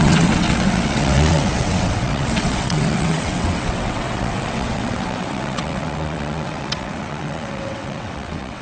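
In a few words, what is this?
pickup truck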